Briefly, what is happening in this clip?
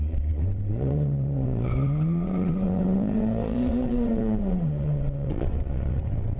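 1991 Toyota MR2 Turbo's turbocharged 2.0-litre four-cylinder engine, heard from inside the cabin.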